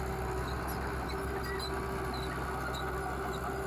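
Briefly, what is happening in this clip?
Diesel engine of heavy earthmoving machinery running steadily.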